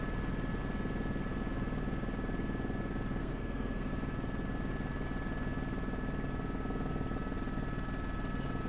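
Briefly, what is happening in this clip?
Helicopter in flight heard from inside the cabin: a loud, steady drone from the rotor and turbine with two constant high whining tones over it.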